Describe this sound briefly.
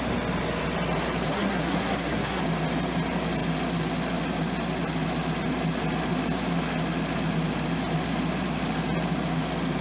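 An engine idling steadily.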